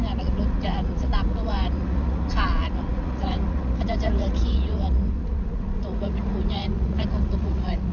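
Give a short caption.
Steady drone of a four-wheel-drive SUV's engine and tyres running over desert sand, heard from inside the cabin.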